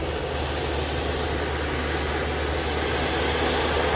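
A propeller airliner's engines running steadily on the runway, with a constant low hum under a wide rushing noise. The sound grows slightly louder near the end.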